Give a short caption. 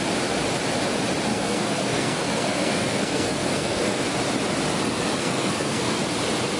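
Fast-flowing river water rushing over rocks in a steady, loud rush; the river is running high and strong after a night of rain.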